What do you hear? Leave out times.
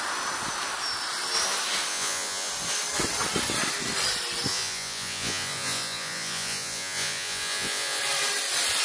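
ALZRC 450-size electric RC helicopter flying flips. The high whine of its motor and rotor head wavers up and down as the load changes, under a rush of rotor-blade noise.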